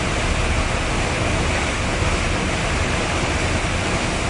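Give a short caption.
Steady rush of churning wake water and wind aboard a moving ferry, over a low drone from the ship's engines.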